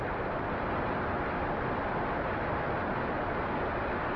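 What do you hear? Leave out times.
Radio-controlled model Cessna 188 in flight, heard from its onboard camera.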